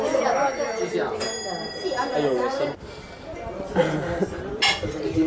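Diners' chatter in a restaurant, with a ringing clink of tableware in the first two seconds or so and a single sharp tap near the end.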